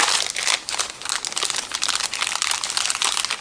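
Plastic packaging crinkling in the hands as a wrapped packet is handled and opened, a quick irregular run of crackles that dies away near the end.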